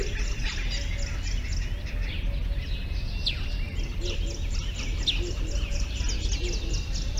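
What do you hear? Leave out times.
Small songbirds chirping and trilling, several birds overlapping with short sharp calls and fast rattling trills.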